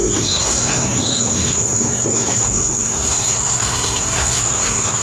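Insects droning: one steady high-pitched note, with faint scattered ticks and a few short chirps in the first second or so.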